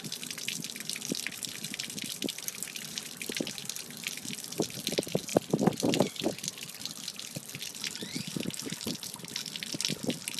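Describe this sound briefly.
Water pouring out of a Mako Pro Skiff's open transom drain and splashing onto concrete.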